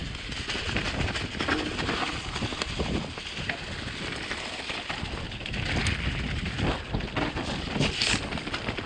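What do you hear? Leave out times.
Specialized Enduro full-suspension mountain bike descending a wet, muddy trail: tyres rolling through mud, with frequent rattles and knocks from the bike, and wind rushing on the microphone.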